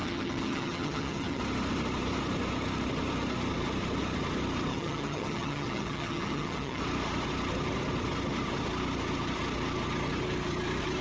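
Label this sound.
motorcycle engine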